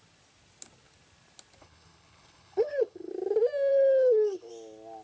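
Puter pelung dove (a domestic collared dove bred for a long coo) cooing loudly about halfway in: a short note, then a long drawn-out coo that falls at its end, followed by a softer, lower rolling note. A second coo begins right at the end, after a couple of faint clicks early on.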